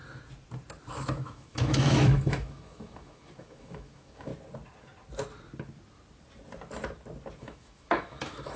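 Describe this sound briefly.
Handling noise from an air rifle's action and a sash clamp being shifted on a wooden workbench: scattered knocks and rubbing.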